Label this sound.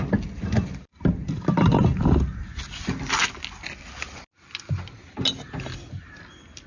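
wheel rim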